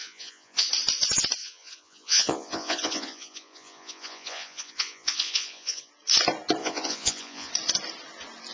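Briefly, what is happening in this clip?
Lightning L-Drago 100HF and Rock Aries ED145B Beyblade spinning tops clicking and clattering against each other and the plastic stadium, in several bursts of rapid clashing.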